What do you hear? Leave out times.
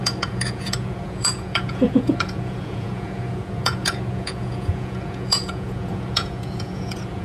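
Metal spoon clinking and scraping against a glass bowl and a small glass jar while thick melted crayon mixture is spooned from one to the other: irregular sharp clinks.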